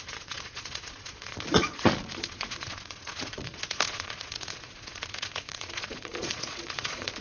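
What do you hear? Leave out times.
Fried rice crackling and sizzling in a wok.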